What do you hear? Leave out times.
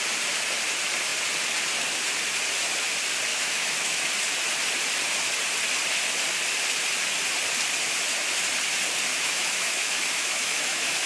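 Small waterfall pouring down a rock face into a pool, a steady rushing splash of falling water.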